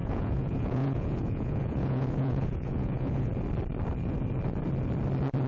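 Wind rushing and buffeting loudly over the RC plane's onboard camera microphone in flight, with a low, steady motor hum that fades in and out.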